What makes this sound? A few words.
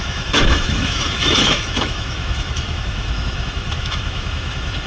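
impact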